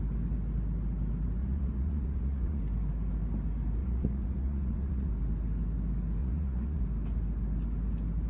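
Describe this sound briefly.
Steady low rumble of an airliner cabin in cruise flight: engine and airflow noise with a few faint ticks on top.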